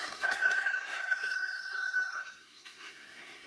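A rooster crows once, one long held call of about two seconds starting about half a second in. A couple of sharp knocks come just before it.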